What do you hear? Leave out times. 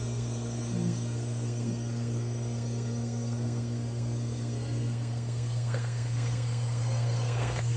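A steady low electric hum or buzz, like a small motor or a fan.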